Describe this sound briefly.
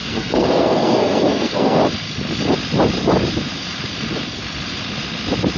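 Tractor engine running as it works a stone-picking machine, with heavy wind buffeting on the microphone.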